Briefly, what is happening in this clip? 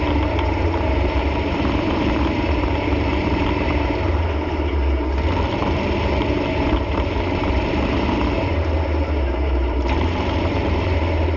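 Dune buggy engine running hard over sand, very loud.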